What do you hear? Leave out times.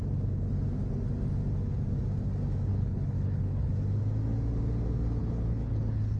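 Rotax 582 two-stroke engine of an X-Air microlight running while the aircraft taxis on grass, heard from the open cockpit.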